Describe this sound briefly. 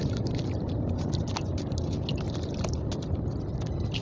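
Soaked red sand-cement chunks crumbled and squeezed by hand in muddy water: gritty wet crunching and squishing with small splashes, dotted with many sharp crackles.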